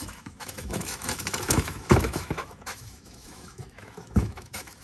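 Mountain bike wheels in cardboard protectors being handled and set down against a cardboard box: cardboard scuffing and rustling with a few dull thumps, the loudest about two seconds in and another near the end.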